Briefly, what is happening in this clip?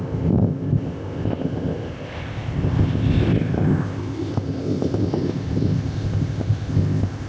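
Wind buffeting the microphone.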